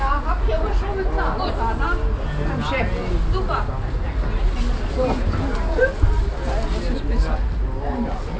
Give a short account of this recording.
… I’m strolling one of the last Saturday markets in town before Christmas… mingeling closely along the stalls… it’s a strong, icy wind around… …ein Marketbummel über den letzten Samstag's Wochenmarkt vor Weihnachten… mische mich unter die Leute an den Ständen… es geht ein eisiger, starker Wind über den Platz…